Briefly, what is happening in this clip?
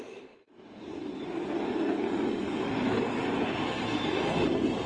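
Jet noise from a Dutch F-16 Fighting Falcon's Pratt & Whitney F100 turbofan as the fighter flies its display overhead: a steady, loud rushing rumble.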